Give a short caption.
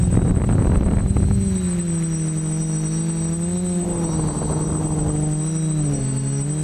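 TBS Discovery quadcopter's electric motors and propellers running in flight.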